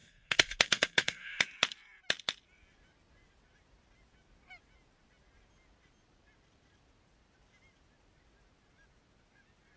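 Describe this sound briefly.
Goose calls blown close by: a long honk.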